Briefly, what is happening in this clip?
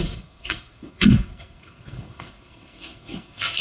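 Hands handling a plastic Play-Doh tub and dough on a tabletop: a string of irregular knocks and taps.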